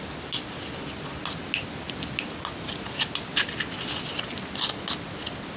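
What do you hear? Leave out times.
A small metal spatula scraping and chipping pressed eyeshadow out of its compact pan.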